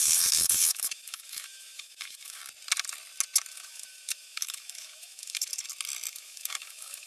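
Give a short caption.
Steel F-style bar clamps being set and tightened.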